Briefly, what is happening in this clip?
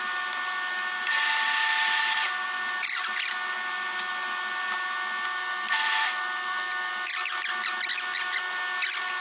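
Mink fur pieces and their fabric lining handled and slid across a worktable: a few brief swishing rustles.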